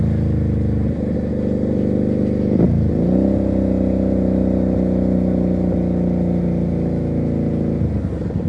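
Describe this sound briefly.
Motorcycle engine and exhaust while riding, heard from the rider's seat, the engine note dropping and picking up again several times as the throttle is eased and reopened through gear changes.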